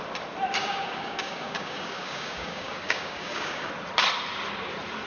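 Ice hockey play in an arena: a series of sharp clacks of sticks and puck, with knocks off the boards, over the steady scrape of skates on ice. The loudest clack comes about four seconds in.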